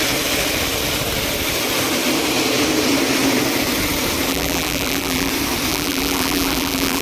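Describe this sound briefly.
BOPP tape slitter rewinder machine running, a steady mechanical hum and whir with a hiss over it.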